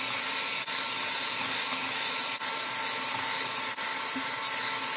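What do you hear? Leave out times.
Electric hand mixer running steadily, its beaters whisking eggs and sugar in a glass bowl.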